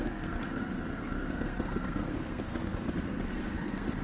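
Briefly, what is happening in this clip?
Trials motorcycle engines running at idle throughout.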